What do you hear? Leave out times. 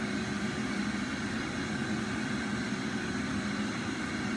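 Shop vacuum running steadily with a constant whine as its nozzle sucks loosened grout from the joints of travertine floor tiles.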